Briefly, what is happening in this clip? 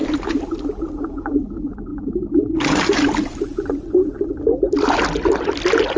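Aquarium water bubbling and trickling steadily.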